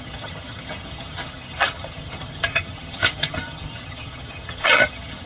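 Open wood cooking fire crackling: a few sharp scattered pops over a low steady background, with one louder knock about five seconds in.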